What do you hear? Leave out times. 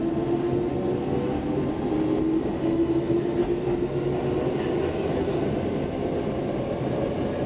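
Interior of a Stockholm metro C14 subway car running as it pulls away from a station into the tunnel: a steady rumble of wheels and running gear with humming motor tones that slowly shift in pitch.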